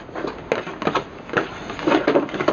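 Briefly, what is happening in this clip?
Hands handling a paper energy label and cardboard packaging.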